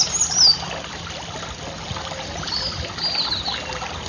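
Tiered stone garden fountain trickling and splashing steadily, with birds chirping over it: a few short high notes near the start and again around the middle.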